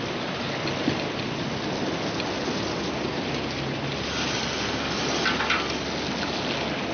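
Steady rushing spray of seawater from a pier's pumped saltwater hose.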